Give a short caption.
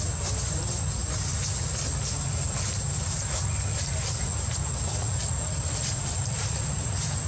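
Insects droning in one steady high-pitched tone, with scattered faint ticks and a low rumble underneath.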